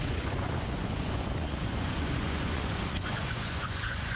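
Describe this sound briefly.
Onboard sound of a rental kart lapping at racing speed: its engine runs hard and loud without a break.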